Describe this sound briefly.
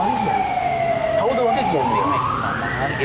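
A wailing siren.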